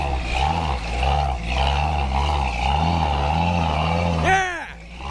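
Toyota FJ40 Land Cruiser engine labouring at low revs as the truck crawls over boulders, its note rising and falling unevenly: a nearly stock 40 whose gearing is not low enough for the rocks, the driver working the clutch. A short falling squeal sounds about four seconds in.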